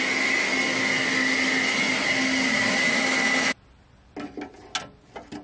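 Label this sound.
hand tools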